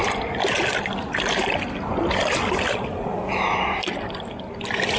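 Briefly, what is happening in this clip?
Small tarpon, about 3–4 pounds, splashing at the surface beside a small boat's hull as it is led in on the line.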